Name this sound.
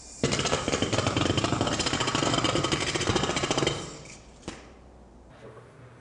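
yo-yo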